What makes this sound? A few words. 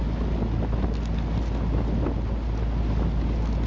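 wind noise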